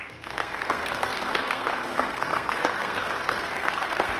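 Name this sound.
audience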